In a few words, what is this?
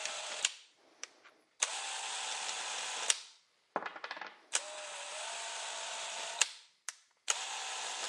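cordless drill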